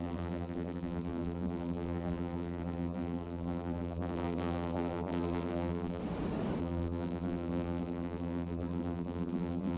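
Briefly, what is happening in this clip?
Low, steady rumble of an EMU3000 electric train approaching through the tunnel into an underground platform.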